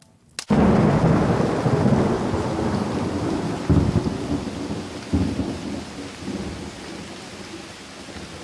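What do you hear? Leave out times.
Thunderstorm.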